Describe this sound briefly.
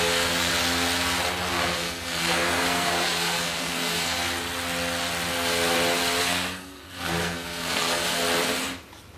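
Zhiyun Crane 2 gimbal motors buzzing loudly and steadily: the strong vibration fault that sets in when the gimbal is switched to inverted (upside-down) mode.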